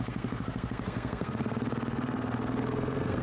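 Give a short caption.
Single-cylinder thumper engine of a 2008 BMW G650 Xchallenge idling with an even, slow pulse.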